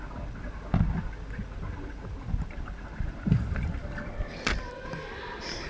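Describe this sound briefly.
Muffled underwater clicking in quick bursts from a Rubik's cube being twisted by hand, over a steady low hum.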